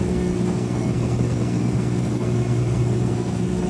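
Heavy diesel machinery running steadily: a loud, even engine hum with constant low tones that do not change.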